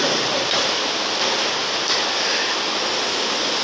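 Steady background hiss with no speech, broken by two faint clicks, one under a second in and one about two seconds in.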